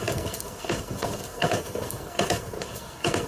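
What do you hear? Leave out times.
Echo Speed Feed trimmer head ratcheting as it is twisted by hand to wind new trimmer line onto the spool.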